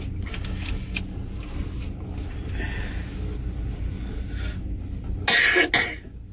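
A person coughs twice in quick succession near the end, over a steady low rumble.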